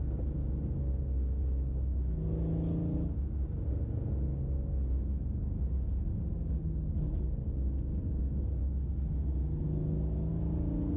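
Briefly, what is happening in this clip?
Tuned Mercedes-AMG 5.8-litre twin-turbo V8 heard from inside the cabin under repeated acceleration. Its note climbs in pitch in several pulls, each one breaking off abruptly, over a constant low road rumble.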